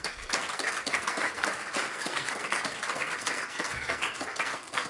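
Audience applauding: many hands clapping together, starting suddenly and holding steady.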